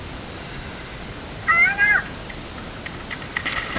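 Running feet splashing into shallow sea water near the end. About halfway through, a brief two-note pitched call from an unseen animal or voice.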